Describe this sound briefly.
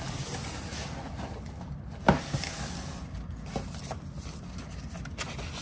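Cardboard mailer box being opened and its contents handled.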